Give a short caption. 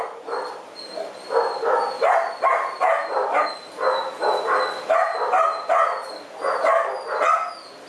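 Dogs barking repeatedly in clusters of short barks, with brief pauses between them.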